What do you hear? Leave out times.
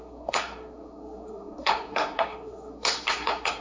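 Bubbles of a giant silicone dinosaur pop-it fidget toy being pushed through by fingers: a string of sharp pops, irregular.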